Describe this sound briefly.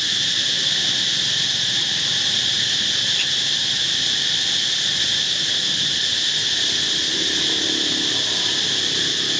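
Steady, high-pitched insect chorus: a continuous drone that does not break.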